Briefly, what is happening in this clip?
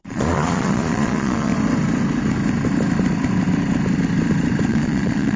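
Trials motorcycle engine running steadily, with a few sharp revs that rise and fall quickly.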